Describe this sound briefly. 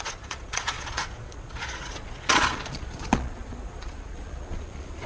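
Handling noises.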